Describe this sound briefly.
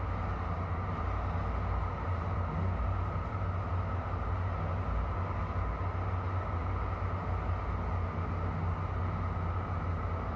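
Inside a moving C-Train light rail car: the steady running noise of the train, a constant low rumble with no distinct knocks or announcements.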